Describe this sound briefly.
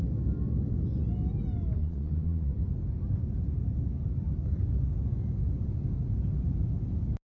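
Airbus A330 cabin noise in the climb after takeoff: a steady, low rumble of engines and rushing air heard from inside the cabin.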